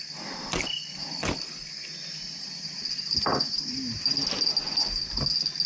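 Night insects chirring in a steady high trill that grows louder after a few seconds. Two sharp clicks come about a second in and again half a second later.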